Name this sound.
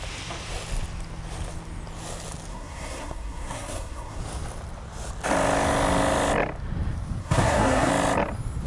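sprayer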